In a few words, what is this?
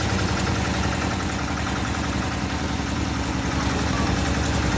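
diesel engine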